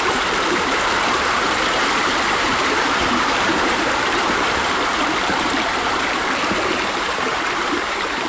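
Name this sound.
running water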